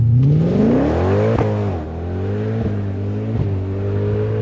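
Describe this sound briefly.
Mercedes W204 C63 AMG's 6.2-litre V8, fitted with a full aftermarket exhaust with long-tube headers, on a full-throttle acceleration run.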